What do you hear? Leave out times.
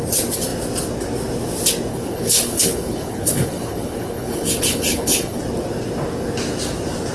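Kitchen knife scraping and slicing the skin off pieces of unripe papaya held in the hand. It comes as a dozen or so faint, short, irregular scrapes.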